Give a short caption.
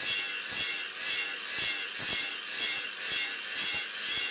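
Handheld angle grinder with an abrasive disc grinding leaf-spring steel: the motor runs steadily under a harsh, continuous grinding.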